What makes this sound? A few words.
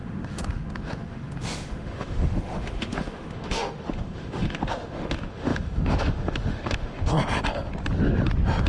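footsteps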